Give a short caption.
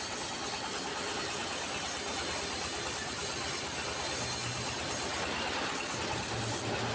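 A diesel-driven sawmill band saw running and ripping a long wood beam, a loud steady mechanical din.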